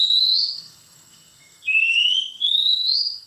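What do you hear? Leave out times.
Whistled bird call repeated at a steady pace.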